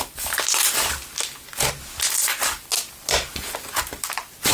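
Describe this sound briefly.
Hands stretching, squishing and poking a dense, doughy cloud slime, giving many irregular crackling sizzles and small pops as air pockets burst.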